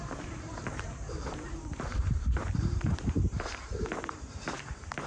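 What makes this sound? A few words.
footsteps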